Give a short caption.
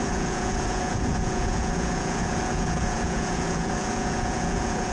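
Motorboat engine running steadily under way, with several steady tones over a broad rush of wake water along the hull.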